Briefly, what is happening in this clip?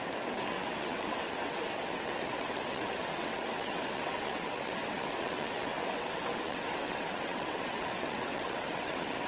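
Shallow rocky stream flowing over stones, a steady, unbroken rush of water.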